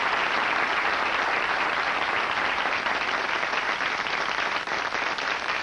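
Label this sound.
audience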